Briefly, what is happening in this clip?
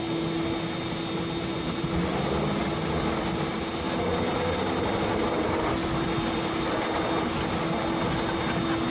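Battery leaf blower running steadily at full power, a loud rush of air with a steady whine, used as thrust to push a small rail flat car along the track.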